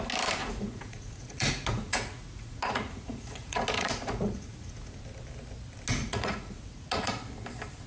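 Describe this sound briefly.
Torque wrench ratcheting in short, irregular bursts of clicks while tightening the cylinder head bolts on a Briggs & Stratton L-head engine, on a first pass at half torque.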